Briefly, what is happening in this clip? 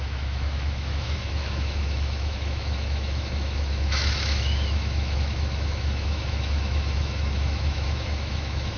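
GM 6.0L V8 engine idling steadily.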